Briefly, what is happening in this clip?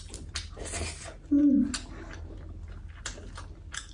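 Close-miked eating sounds: chewing and smacking on fried crab, with the shell cracking and crunching in irregular sharp clicks.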